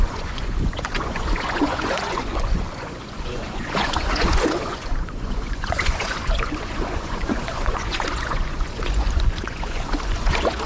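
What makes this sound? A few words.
kayak paddle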